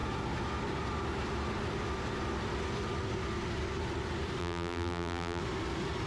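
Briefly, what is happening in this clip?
1941 Universal Carrier under way: its Ford flathead V8 and tracked running gear running at a steady speed, a loud mix of mechanical noise with a steady whine.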